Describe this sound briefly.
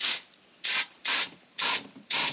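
A steady mechanical hum with scattered knocks as a basketball is pushed in behind a truck's fender.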